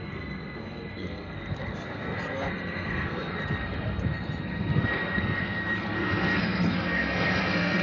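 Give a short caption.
An airplane passing overhead.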